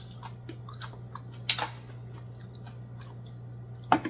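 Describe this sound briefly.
Close-miked chewing of black mussels.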